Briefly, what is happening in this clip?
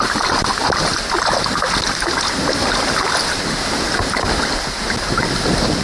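Small water splashes and scattered light knocks and clicks around a kayak while a hooked fish is handled, with some wind on the microphone.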